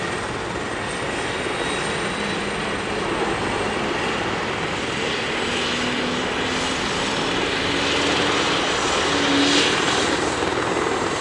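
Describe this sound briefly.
Airbus H145 helicopter's turbines and rotor running steadily.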